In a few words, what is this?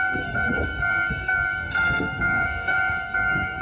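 crossing bell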